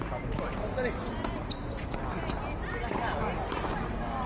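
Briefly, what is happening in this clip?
Tennis ball knocks: single sharp hits of a ball on racket strings and on a hard court, scattered through.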